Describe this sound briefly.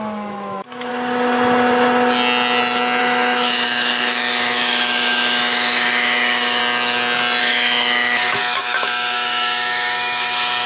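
Electric planer of a combination woodworking machine running.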